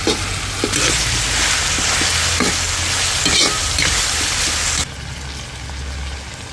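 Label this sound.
frying onions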